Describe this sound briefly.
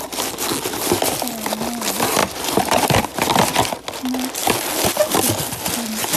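Tissue paper and paper packaging being handled and crumpled: continuous, irregular crinkling and rustling with many sharp crackles.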